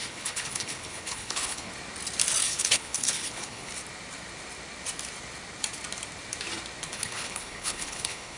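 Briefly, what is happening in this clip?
Folded origami paper modules rustling and crackling in the hands as they are slotted together into a kusudama ball: soft irregular crinkles and ticks, a few sharper, over a faint steady high hum.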